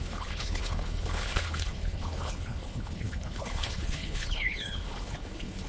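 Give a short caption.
Ambience of a tidal mangrove mudflat.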